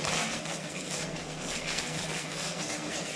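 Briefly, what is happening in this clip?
Plastic packaging crinkling and rustling in irregular bursts as a skincare bottle is unwrapped by hand, over a steady low hum.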